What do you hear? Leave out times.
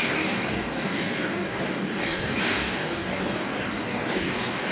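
Heavy diesel truck engine running steadily.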